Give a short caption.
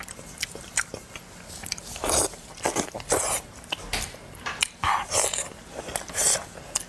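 Close-miked eating: a person biting into and chewing braised pork knuckle, with many short, irregular smacks and clicks of lips and teeth.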